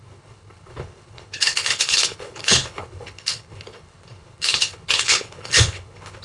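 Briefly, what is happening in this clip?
Crimping pliers clicking as they are closed on an insulated cable terminal: several bursts of quick, sharp clicks with short pauses between them, as the terminal is crimped repeatedly.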